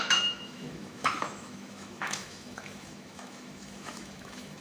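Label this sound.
stirring batter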